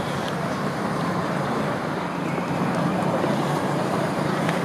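Steady outdoor crowd ambience around a tennis court between points: low chatter of seated spectators with wind noise on the microphone, and a couple of faint clicks.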